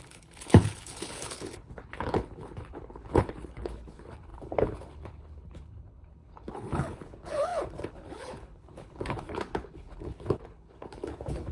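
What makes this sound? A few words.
plastic packaging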